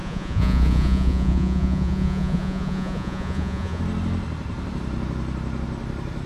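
A vehicle's engine passing on the road. It comes in suddenly about half a second in, runs loudly for about four seconds, and fades after that.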